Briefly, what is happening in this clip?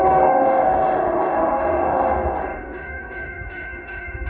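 GE ET44AC freight locomotive's air horn sounding the grade-crossing signal of four chords: long, long, short, long. A crossing bell rings steadily under the first three.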